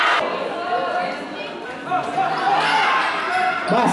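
A basketball bouncing on a concrete court amid spectators' chatter and shouting, with a burst of crowd noise that breaks off about half a second in.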